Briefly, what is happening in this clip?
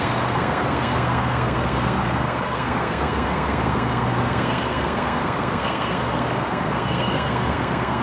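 Sydney Trains Waratah A-set electric train standing at the platform, its equipment humming steadily.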